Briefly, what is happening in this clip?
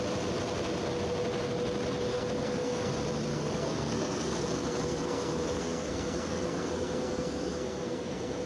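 Passenger train hauled by an EP09 electric locomotive rolling past close by while braking into the station.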